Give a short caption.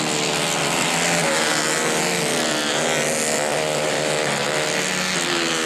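Racing kart engines running hard on a dirt track, several at once, their pitch rising and falling over and over as the drivers accelerate and lift through the corners.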